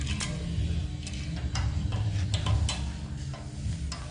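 Scattered light metal clicks and taps of small suspension hardware (bolt, washer and nut) being handled as a nut is threaded on by hand, with two sharper clicks about half a second in and near three seconds.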